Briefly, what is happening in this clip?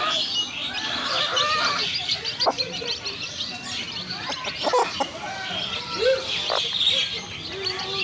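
A brood of chicks peeping continuously in quick, high-pitched chirps, with the mother hen's lower clucks mixed in. A few sharp clicks cut through.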